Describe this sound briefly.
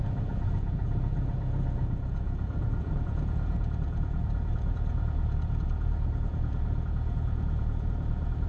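Cessna 172's piston engine and propeller droning steadily, heard inside the cockpit.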